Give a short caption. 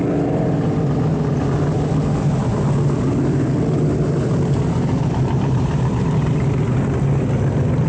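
Dirt modified race cars' V8 engines running at low, even speed, a steady deep rumble with no sharp revving.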